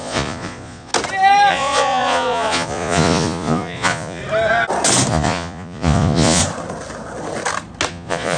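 Skateboard riding on wooden ramps: the board and wheels knock and clack sharply several times. People shout and whoop about a second in and again near the end.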